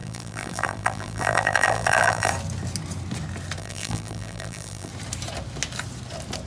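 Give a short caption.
Gloved hand spinning a new oil filter onto its threaded mount by hand.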